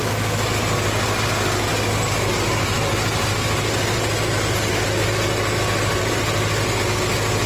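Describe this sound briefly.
MTZ-50 tractor's four-cylinder diesel engine running steadily, heard from inside the cab, with the ZTR-165 rotary mower working behind it.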